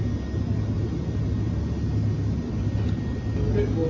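A steady low hum fills the background, with a person quietly chewing a fried fish cake and a couple of faint clicks near the end.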